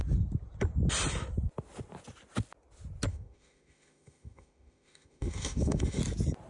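Spiral wood auger bit turned by hand into a log, the wood crunching and creaking as the bit cuts and lifts shavings. It comes in two bursts, one at the start and one a little before the end, with scattered clicks and a quiet gap between.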